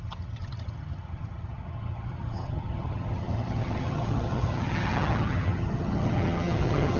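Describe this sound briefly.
A large vehicle passing at a distance.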